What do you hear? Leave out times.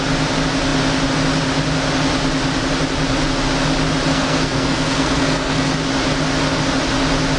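Steady, loud drone of a francium physics lab's running equipment: a constant machine hum with two low steady tones under an even hiss.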